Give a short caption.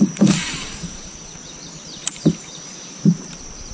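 Knocks, bumps and rubbing from close handling in an inflatable kayak while a fishing rod is worked.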